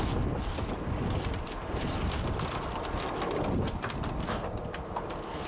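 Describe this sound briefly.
Oyster shells clinking and knocking as dredged oysters are culled by hand on a wooden culling board, over the steady rumble of the boat's engine and wind on the microphone.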